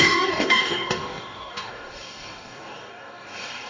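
A crash of things being knocked about, followed by a clear ringing tone that holds, then slides down in pitch and stops just under two seconds in. After it come a man's heavy breaths.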